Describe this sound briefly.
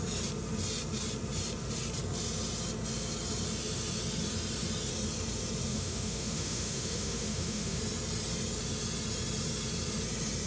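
Airbrush hissing steadily as it sprays lacquer onto a small plastic model part, over a low steady hum.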